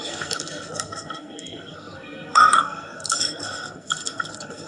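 Stainless steel bowl knocking against another steel bowl as chopped onion and green chilli are tipped in: one sharp clink about halfway through, then a few lighter clicks.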